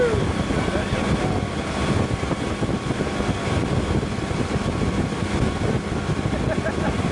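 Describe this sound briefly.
Motorboat engine running steadily under the rush of its wake and spray, with wind buffeting the microphone.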